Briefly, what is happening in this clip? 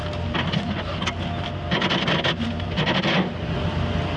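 Heavy hydraulic excavators' diesel engines running under load, with repeated knocks and cracks as tree stumps and roots are torn out and shaken.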